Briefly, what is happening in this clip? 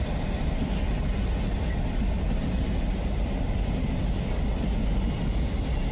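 A train running close by.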